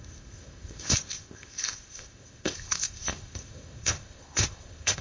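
Glossy slime being stretched and pressed by hand, making a string of about eight sharp clicks and pops, the loudest about a second in.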